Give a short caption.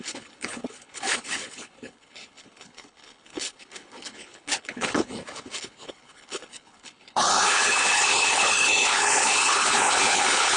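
Scattered light knocks and clicks of handling.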